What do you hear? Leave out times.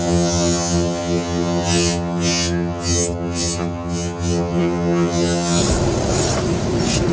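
Knife blade being ground on a motor-driven sharpening wheel: a steady machine hum under a hiss of steel on abrasive that comes and goes with each pass of the blade.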